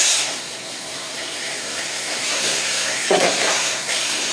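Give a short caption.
Lego combat robots fighting: the steady whir of their small electric drive motors and spinning weapons, broken by repeated clattering hits of plastic Lego parts as the spinners strike.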